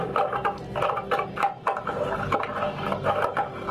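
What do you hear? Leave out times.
Human hair strung like banjo strings, being rubbed and plucked as an instrument: dense, irregular scraping and plucking over a few held low tones.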